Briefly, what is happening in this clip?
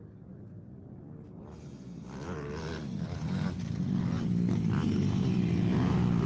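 Pit bike engines racing on a dirt track, revving up and down as the riders work the throttle through the corners.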